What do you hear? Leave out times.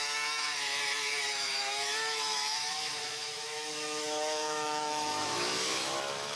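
Off-road racing engines: one runs at steady high revs.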